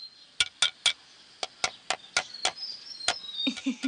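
A hammer knocking in about a dozen sharp, irregular strikes during a repair job. Insects chirr faintly behind.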